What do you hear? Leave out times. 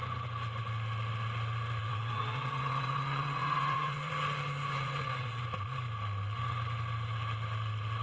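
Kawasaki ZRX1200's inline-four engine running under way at low to middling revs.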